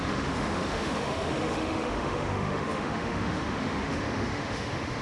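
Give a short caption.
Steady city street traffic: cars and a minibus driving past with engine hum and tyre noise on the road, swelling each time a vehicle passes.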